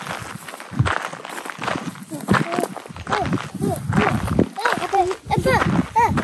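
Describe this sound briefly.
Indistinct high-pitched voices calling and talking, with footsteps crunching on a dirt trail.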